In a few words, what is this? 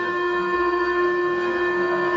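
metro train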